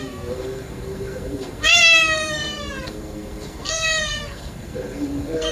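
Domestic cat meowing four times in long drawn-out calls, each sliding down in pitch; the second, about one and a half seconds in, is the loudest and longest.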